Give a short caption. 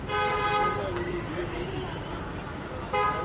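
A horn honks.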